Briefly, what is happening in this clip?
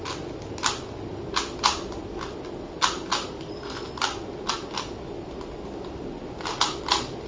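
A 3x3 Rubik's cube being turned by hand during a solve: its plastic layers click as they turn, in irregular runs of quick clicks with short pauses between.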